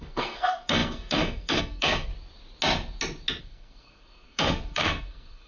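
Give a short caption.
Hammer driving nails into the wooden door frame.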